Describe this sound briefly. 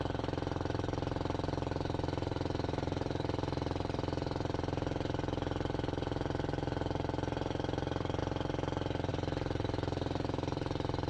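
Outrigger boat's engine running steadily while under way, its pitch and loudness holding even throughout.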